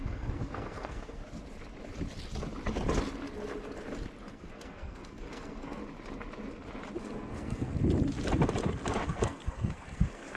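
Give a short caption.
Mountain bike riding over a rough dirt trail, a steady rumble of tyres and wind buffeting the microphone, broken by frequent sharp knocks and rattles from the bike over bumps.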